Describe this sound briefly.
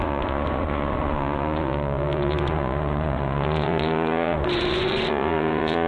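Ducati 996R's L-twin engine at racing speed, heard from on board. The pitch climbs as the bike accelerates out of a corner.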